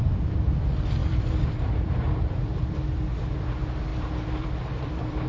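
Strong wind buffeting the microphone as a deep, steady rumble, with a faint steady hum underneath that stops near the end.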